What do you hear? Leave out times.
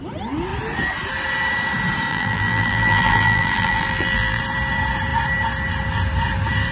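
Milwaukee Fuel brushless cordless vacuum switched on.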